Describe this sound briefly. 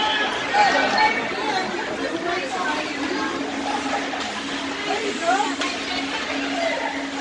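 Spectators' chatter and calls ringing in an indoor ice rink during a hockey game.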